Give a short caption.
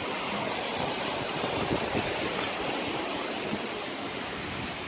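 Water rushing and splashing along the hull of a JPK 38 sailing yacht under way, with wind buffeting the microphone.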